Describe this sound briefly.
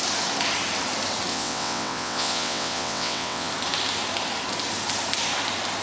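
Rain falling and splashing onto a wet, puddled floor: a steady hiss with many small drop splashes throughout.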